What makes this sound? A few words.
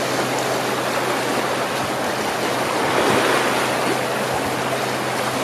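lake waves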